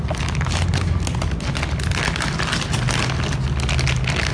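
Packaging rustling and crinkling with small clicks and taps as a stack of spelling cards is taken out of a cardboard toy box.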